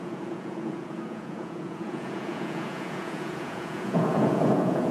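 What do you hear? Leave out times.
Bellagio fountain jets spraying, a steady rush of falling water.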